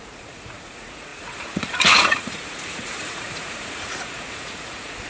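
A bundle of split bamboo strips dropped onto the dirt, landing with one short, loud clatter about one and a half seconds in, with a few lighter knocks just before it.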